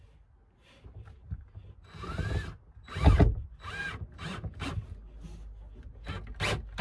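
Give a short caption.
Screws being driven in to fix a bed support rail: a couple of short whirring runs with a rising pitch.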